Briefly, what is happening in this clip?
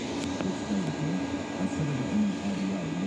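Chinese diesel air heater running at full output, its combustion fan and burner giving a steady hum, with indistinct voices in the background.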